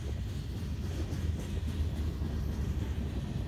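A freight train's cars rolling past close by: a steady, heavy low rumble of steel wheels on the rails, with a few faint knocks over it.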